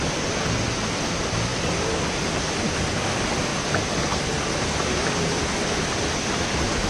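Waterfall pouring into its plunge pool: a steady, even rush of water.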